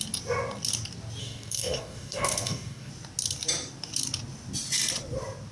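Hand tools working on car suspension and steering parts: about ten sharp metallic clicks and clinks at uneven intervals.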